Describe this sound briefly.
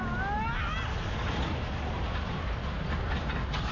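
Onride sound of a Reverchon Gliding Coaster car running along its steel track: a constant low rumble of wheels and wind on the microphone.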